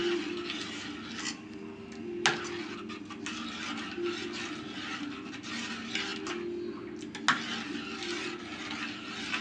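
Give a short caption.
Metal spoon stirring thin tamarind-mint pani puri water in a bowl: continuous swishing and scraping.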